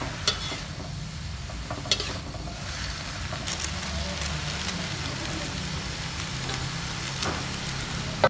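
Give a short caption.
Sliced shallots and garlic, and later mung bean microgreens, sizzling in hot oil in a wok while a spatula stirs them. The sizzle cuts abruptly between louder and quieter stretches several times, with a few light scrapes of the spatula on the pan.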